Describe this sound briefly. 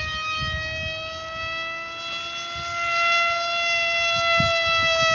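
Brushless electric motor and propeller of a WildHawk foam RC airplane whining at a high, steady pitch in flight.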